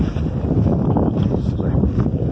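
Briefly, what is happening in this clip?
Wind buffeting the phone's microphone.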